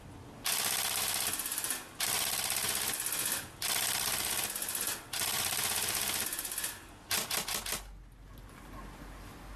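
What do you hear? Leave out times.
BOLT M4 SOPMOD airsoft electric gun firing: a few single shots.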